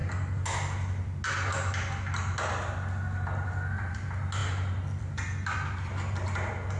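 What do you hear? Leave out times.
Phillips screwdriver driving a screw into the metal bracket of an aluminum door frame, giving scattered metallic clicks and ticks, a few of them sharper. A steady low hum runs underneath.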